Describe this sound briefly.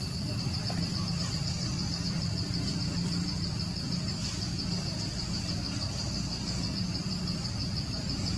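Insects trilling in the forest canopy: a steady, high, rapidly pulsing buzz that does not let up, over a low steady rumble.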